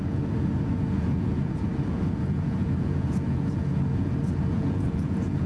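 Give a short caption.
Cabin noise of an Airbus A350-900 taxiing, its Rolls-Royce Trent XWB engines near idle: a steady low rumble with a steady two-note hum.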